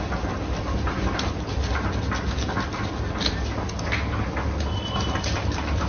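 Knife scraping scales off a whole fish: faint, scattered scratches and ticks over a steady low hum.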